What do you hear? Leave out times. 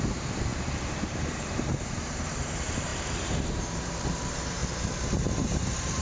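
Road traffic passing below: wartime military trucks and jeeps of a vehicle convoy, mixed with ordinary cars, making a steady rumble of engines and tyres.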